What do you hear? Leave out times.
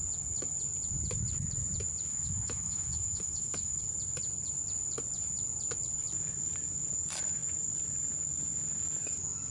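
Insects keep up a steady, high-pitched trill.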